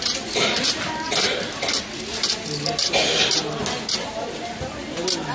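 50p coins dropped one at a time into a Coinstar coin-counting machine's tray, a quick irregular series of sharp metallic clinks, about a dozen in all.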